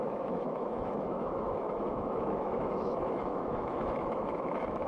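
Steady, loud rushing noise of a bicycle ridden with two people aboard: wind on the microphone mixed with tyre and road noise.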